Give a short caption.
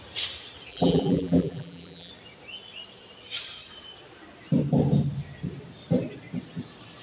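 Marker writing on a whiteboard: a string of short, faint strokes and taps as an equation is written out, coming in small clusters with pauses between them.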